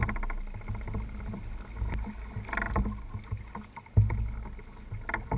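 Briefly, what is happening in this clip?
Water slapping and splashing irregularly against the hull of a Hobie Adventure Island sailing kayak under way in choppy water.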